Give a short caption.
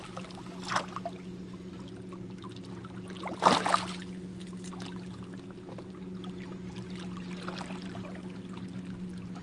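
A hooked peacock bass thrashing at the water's surface: several short splashes.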